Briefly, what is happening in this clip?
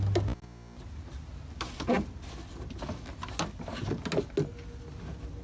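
Scattered clicks and light metal knocks of hands and tools working the hose clamps on an engine's upper coolant hose.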